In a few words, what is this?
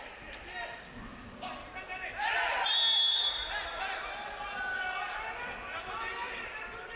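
football crowd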